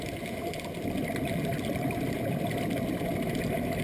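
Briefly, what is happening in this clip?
Muffled underwater rumble of a scuba diver's exhaled bubbles venting from the regulator, heard through a GoPro's waterproof housing.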